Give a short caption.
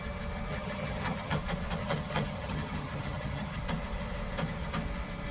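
Tiertime UP 3D printer running as it starts laying down the base of a print: a steady fan and motor hum with scattered light clicks.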